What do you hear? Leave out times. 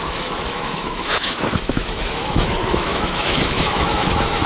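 Mountain bike rolling downhill on a dry, leaf-covered dirt trail: a steady hiss of tyres over leaves and dirt, with a mid-pitched whirr through much of the ride and a few sharp knocks as the bike goes over bumps.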